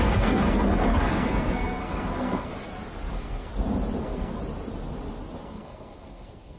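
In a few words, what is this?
thunder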